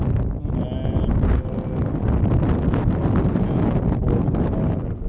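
Wind buffeting the camera microphone: a loud, steady rumbling noise, with a faint voice showing through now and then.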